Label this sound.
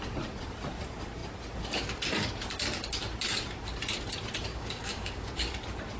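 clicks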